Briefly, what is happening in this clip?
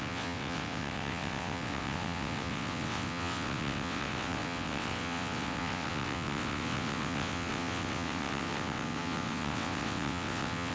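Freight train of tarpaulin-covered flat wagons rolling past: a steady rumble of wheels on rail.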